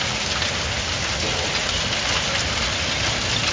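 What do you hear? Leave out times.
Heavy rain of a thunderstorm falling steadily, with many small sharp taps of drops striking nearby surfaces.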